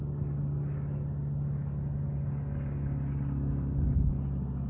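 Cessna 150F's Continental O-200 four-cylinder engine and propeller droning steadily as the plane flies over. A brief thump about four seconds in.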